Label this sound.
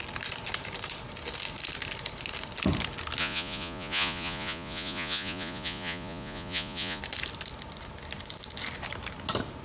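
cover plate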